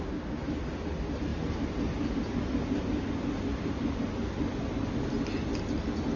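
Steady running noise inside a moving Great Western Railway passenger train carriage: a low rumble with a constant hum, and a few faint light clicks near the end.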